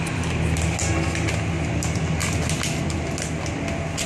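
Plastic gummy-candy pack being handled and pried open: irregular light plastic clicks and crinkles over a steady low hum.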